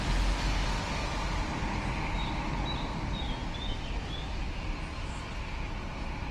Grčna, Nova Gorica, Slovenia - Right before entering Nova Gorica
Recorded with Jecklin disk and Lom Uši Pro microphones with Sound Devices MixPre-3 II recorder, cca. 2-3m from the road in the bushes. Forgot to split audio left and right.